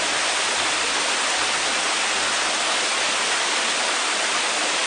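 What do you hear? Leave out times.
Small waterfalls and a creek splashing over sandstone ledges: a steady rush of falling water.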